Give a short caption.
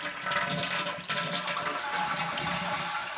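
Toilet flushing.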